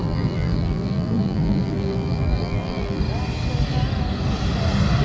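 Distant propeller engine of a Piper light aircraft approaching, faint at first and growing louder over the last second or so. Faint chirping sounds in the background.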